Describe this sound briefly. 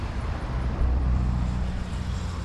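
Diesel locomotive engine running as the locomotive moves along the yard tracks.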